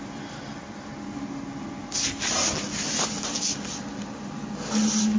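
A steady low-pitched hum of unknown origin, recorded on a phone, growing louder about four and a half seconds in, with a few brief hissing noises in the middle.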